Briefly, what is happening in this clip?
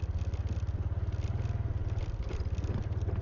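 Small motorcycle being ridden along a bumpy dirt track: a steady low engine drone, with scattered knocks and rattles as the bike goes over rough ground.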